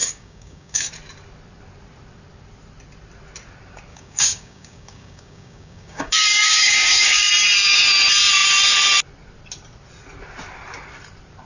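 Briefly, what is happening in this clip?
Small plastic phone parts clicking and tapping as they are handled.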